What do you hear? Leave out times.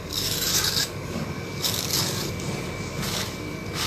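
Kitchen knife scraping and slicing through a ripe mango held in the hand: first paring off skin.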